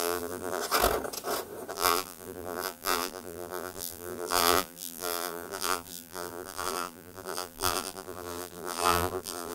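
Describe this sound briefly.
Marker tip scratching across paper in short, irregular strokes with brief pauses between them, as cursive letters are written out by hand.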